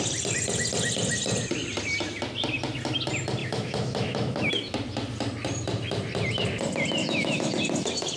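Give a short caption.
Birds chirping, with a rapid, even clicking running beneath them.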